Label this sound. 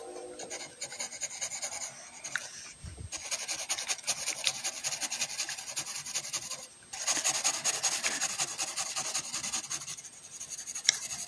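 pencil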